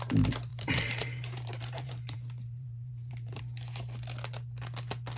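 Foil trading-card pack wrapper crinkling as the cards are pulled out by hand: a couple of soft thumps in the first second, then light crackles and clicks, over a steady low hum.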